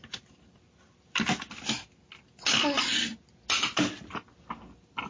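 A toddler's short, breathy vocal sounds, three of them, with light clicks of a metal spoon against a small glass jar.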